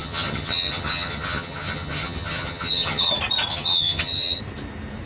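Domestic ferret giving short, high-pitched squeaks: a couple about half a second in, then a quicker run of wavering squeaks near the middle.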